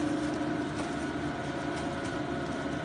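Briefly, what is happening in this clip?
Steady machine hum with several constant tones, from a motor running in the room, under a few faint taps and rustles as a knife works a whole milkfish on a plastic sheet.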